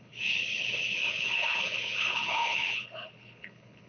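A person breathing out hard into a close microphone while drinking from a water bottle: one steady hiss that starts just after the beginning and stops about three seconds in.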